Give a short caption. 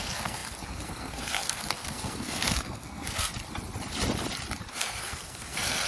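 Farm tractor engine running steadily, with gusts of wind buffeting the microphone in uneven surges.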